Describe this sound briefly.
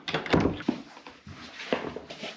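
A bunch of keys jangling and door handles and latches clicking, with clothes and shoes rustling in between.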